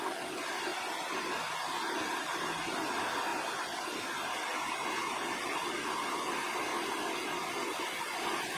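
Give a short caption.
Handheld gas torch burning with a steady hiss, its flame heating a steel knife blade to red heat so that silver solder will stick to it.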